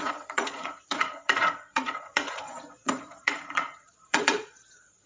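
Wooden spatula stirring cashew nuts in ghee in a frying pan: a run of knocks and scrapes against the pan, about two a second, which stops about four and a half seconds in.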